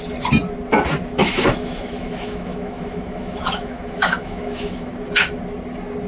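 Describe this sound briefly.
Kitchen prep handling: bowls, spoons and a tin picked up and set down on a glass-ceramic stovetop.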